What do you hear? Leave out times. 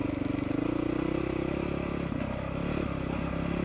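Red Honda dirt bike engine running as it is ridden along a dirt trail, its pitch rising and falling with the throttle.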